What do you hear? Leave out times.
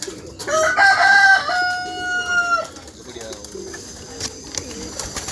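Pigeons cooing, low and repeated.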